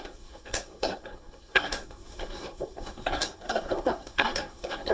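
Manual hydraulic bench press being pumped by its hand lever under load: a run of irregular metallic clicks and knocks, two or three a second, with one sharper knock about two and a half seconds in.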